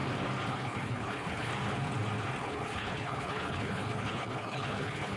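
Stainless-steel ribbon mixer driven by a 2 hp single-phase electric motor, running steadily as its steel ribbon churns a batch of soap noodles: a constant mechanical hum with a faint steady whine.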